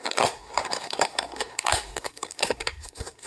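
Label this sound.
plastic packaging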